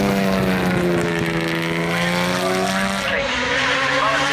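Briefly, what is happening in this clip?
Racing car engines running past at speed. One engine note holds and bends in pitch.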